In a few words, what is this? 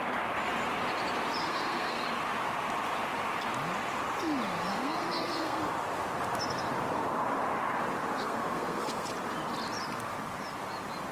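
outdoor ambience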